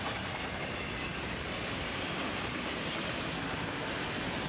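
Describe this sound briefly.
Freight train of autorack cars rolling past: steady rumble and rattle of steel wheels on rail with clickety-clack over the joints.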